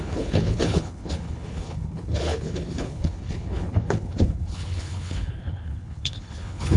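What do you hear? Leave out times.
Handling sounds: rustling with a scatter of light clicks and knocks as hands work at the plastic fascia clips up inside the wheel well.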